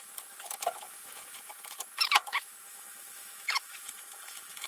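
Short, scattered metal squeaks and scrapes with a few light clicks, the loudest about two seconds in, as the tool rest of a vintage Coronet woodturning lathe is handled and adjusted.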